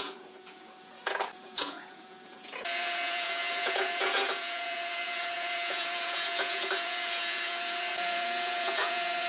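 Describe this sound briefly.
Nail gun firing nails into a pine frame.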